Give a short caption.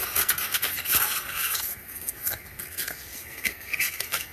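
Sheets of wet-and-dry sandpaper being flexed and leafed through by hand: stiff paper crackling and rustling in many quick strokes.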